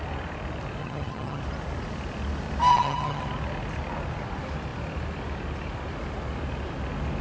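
Low steady rumble of an approaching diesel railcar, with one brief high toot, most likely its horn, about two and a half seconds in.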